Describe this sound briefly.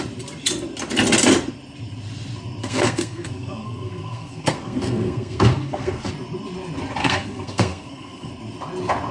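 Utensils and cookware clattering as someone rummages through kitchen storage.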